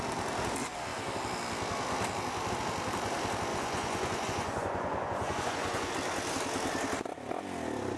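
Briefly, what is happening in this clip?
Quad bike (ATV) engine running under throttle at riding speed, its pitch sweeping up and down again and again as it revs and eases off.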